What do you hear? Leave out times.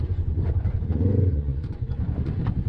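Polaris RZR XP 1000 side-by-side's parallel-twin engine crawling over rock.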